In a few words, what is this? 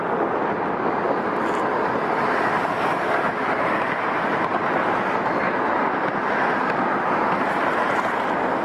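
road traffic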